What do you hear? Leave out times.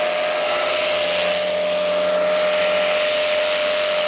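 Paramotor engines and propellers running at high revs close by, a steady buzzing drone.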